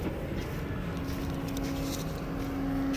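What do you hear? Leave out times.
Distant road traffic: steady vehicle engine drone over a low rumble.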